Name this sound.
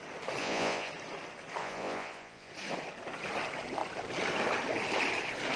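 waves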